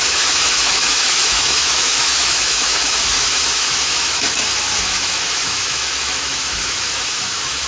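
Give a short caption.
Fresh spinach sizzling in a hot stainless-steel skillet as it is stir-fried.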